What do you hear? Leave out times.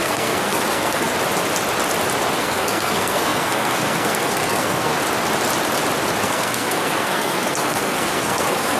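Steady rain falling: an even hiss with a constant fine ticking of individual drops.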